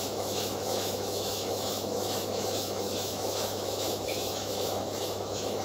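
Whiteboard eraser rubbing back and forth across the whiteboard's surface in quick repeated strokes, about two to three a second. The sound is faint.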